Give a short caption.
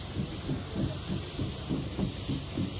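1947 Baldwin 2-8-2 Mikado steam locomotive under way: a quick, even chuffing from the exhaust over a steady hiss of steam.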